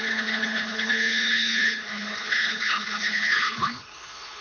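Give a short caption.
Dremel rotary tool cutting through soft drywall around a water supply valve: a steady high motor whine that drops in pitch as the bit bites into the wall.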